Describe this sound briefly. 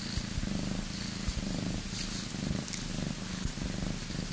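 Bengal kitten purring softly and steadily while being stroked and playing with a hand, with a few faint clicks.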